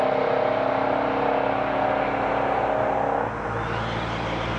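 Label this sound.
car engine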